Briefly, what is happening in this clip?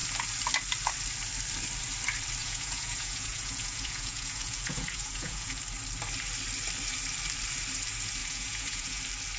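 Ground tomato paste sizzling in hot tempering oil in a stainless steel kadai.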